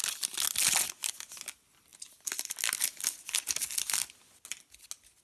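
Foil wrapper of a Panini Classics football card pack crinkling and tearing as it is opened by hand. The crackling comes in two bouts, the loudest right at the start and a second about two and a half seconds in, followed by lighter handling near the end.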